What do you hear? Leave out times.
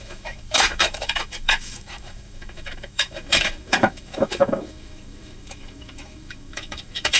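Hard plastic parts of a BMW E46 ZKW headlight clicking, knocking and scraping as they are handled and pried apart with a screwdriver: scattered short clicks and clatters with pauses between them.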